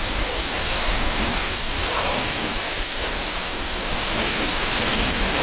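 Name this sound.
pressure washer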